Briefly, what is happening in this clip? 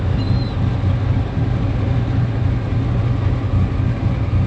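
Boat engine running steadily under way, a continuous low drone.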